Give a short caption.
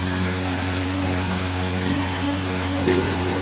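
Steady low electrical hum with a fan-like hiss from equipment left running, with no welding arc struck.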